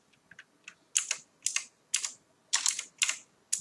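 Computer keyboard being typed on: a dozen or so short, sharp keystrokes at an uneven pace.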